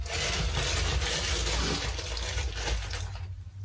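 Crinkling and rustling of a dog-treat bag being handled as a treat is fetched, lasting about three seconds before it dies down.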